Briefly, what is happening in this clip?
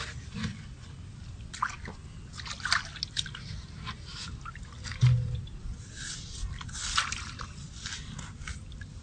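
Hands crumbling and pressing clods of soil around a PVC pipe set in a dug hole: many quiet, irregular crunches and scrapes.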